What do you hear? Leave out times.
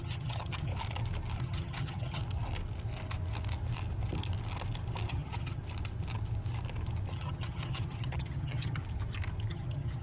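West Siberian Laika crunching dry kibble from a steel bowl: a steady run of crunches and clicks over a low hum.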